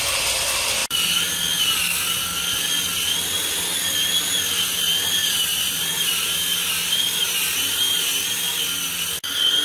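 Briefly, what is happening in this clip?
Electric angle grinder with a sanding disc whining as it sands solid wood, its pitch wavering up and down as the disc is pressed and moved over the plank.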